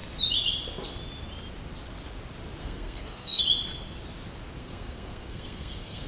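Blue-throated flycatcher singing: two short phrases about three seconds apart, each opening with a sharp high note that drops to a run of lower whistled notes. Fainter, softer notes follow near the end, over a steady hiss.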